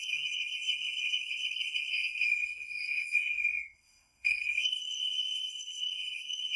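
A handmade multi-chambered whistle instrument is blown to imitate a small songbird. A high, pure whistle warbles in a rapid trill for about three seconds, then holds and sags slightly before stopping about three and a half seconds in. After a short breath it sounds again on a steady high note with a couple of small dips in pitch.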